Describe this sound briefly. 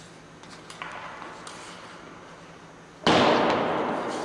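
Ice-hockey rink sounds: faint scraping and small taps of skates and sticks on the ice.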